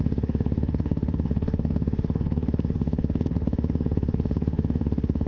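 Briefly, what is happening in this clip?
Kawasaki KX450F single-cylinder four-stroke dirt bike engine running steadily under way, heard from a helmet-mounted camera.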